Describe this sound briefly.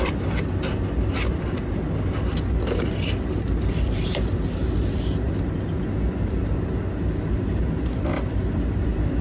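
A vinyl LP being slid back into its sleeve and the cardboard album jacket handled: faint scattered rustles and scrapes with a few small clicks.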